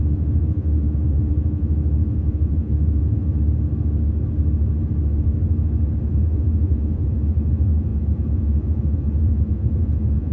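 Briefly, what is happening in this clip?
Mercedes-Benz 2442 coach heard from inside the passenger cabin while driving: a steady low rumble of engine and road noise.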